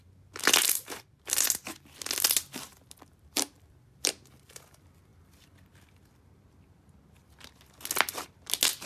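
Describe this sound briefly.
Hands stretching, pulling and squishing a thick, glossy slime, making sticky crackles and pops in quick bursts.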